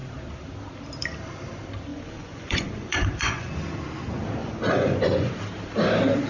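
Ritual hand-washing at Mass: a few drops of water fall into a metal basin, three sharp clicks come close together about three seconds in, and then comes the soft rustle of a cloth towel twice as the priest dries his hands.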